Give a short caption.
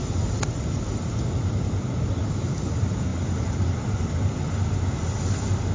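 Steady low rumble of a car's engine and tyres, heard from inside the cabin with the driver's window down, as the car rolls slowly forward.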